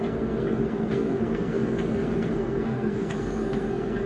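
Steady low hum of an idling office photocopier, with a few faint clicks from fingertip taps on its touchscreen.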